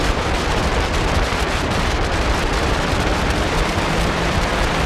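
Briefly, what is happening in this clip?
Lotus sports car's engine running at speed on a racing lap, loud and steady under heavy wind rushing over the microphone.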